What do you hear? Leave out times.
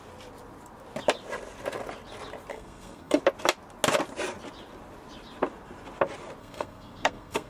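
Scissors cutting through a thin plastic milk bottle: an irregular run of sharp snips and crackles of the plastic as feeding holes are cut out.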